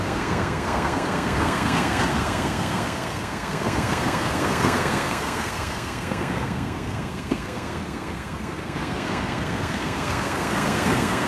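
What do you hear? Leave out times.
Ocean surf breaking on a sandy beach.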